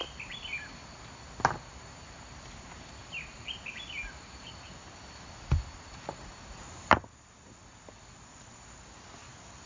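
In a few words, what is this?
knocking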